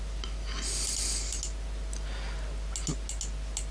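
Computer mouse clicking: a dozen or so short, sharp, irregular clicks, grouped most thickly in the last second or so, as drawings are deleted from an on-screen chart.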